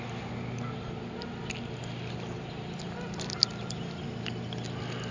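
Small handling clicks as a hook is worked out of a bluegill's mouth, with one sharp click about three and a half seconds in, over the steady low hum of a distant motor.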